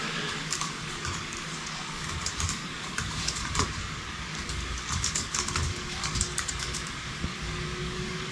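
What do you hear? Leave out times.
Typing on a computer keyboard.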